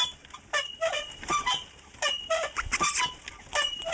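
Large wooden dog exercise wheel turning on its metal pipe axle, squeaking in a steady rhythm, about once every three-quarters of a second, as a dog runs inside it.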